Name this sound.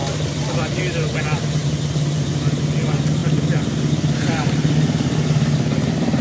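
car engine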